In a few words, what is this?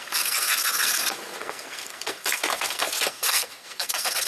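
axe chopping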